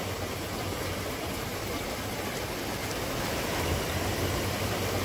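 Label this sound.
river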